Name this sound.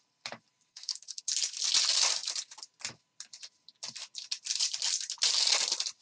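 card pack wrapper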